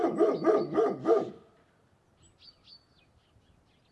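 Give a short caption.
German Shepherd barking in rapid volleys.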